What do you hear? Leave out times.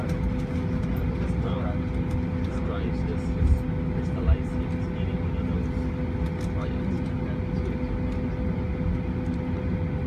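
Steady cabin noise inside a Boeing 737-900 being pushed back from the gate.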